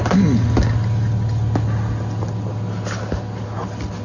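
Cardboard shipping box being opened by hand: snaps and crackles of packing tape and cardboard flaps being pulled apart, loudest about the first half-second, then a few lighter crinkles. A steady low hum runs underneath.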